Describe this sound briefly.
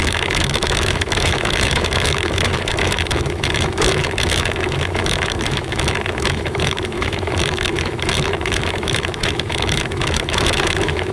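Continuous loud wind buffeting and rumble on the microphone of a camera moving along the road, with a steady drone underneath.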